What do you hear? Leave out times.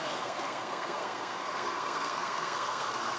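Tri-ang model train running along the layout track.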